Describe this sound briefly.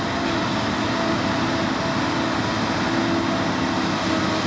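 Excavator engine running steadily, a constant mechanical drone with a whine over it that wavers slightly in pitch.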